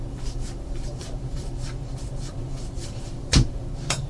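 A stack of 2014 Bowman football trading cards being paged through by hand, the card edges flicking and sliding over each other several times a second. A sharper knock comes about three and a half seconds in, with a smaller one just after.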